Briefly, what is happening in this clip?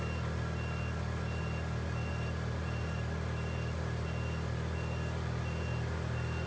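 Side-by-side utility vehicle driving on a wet road: a steady engine and drivetrain drone.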